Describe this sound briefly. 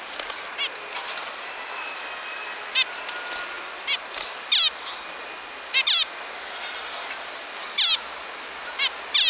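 Bird calling.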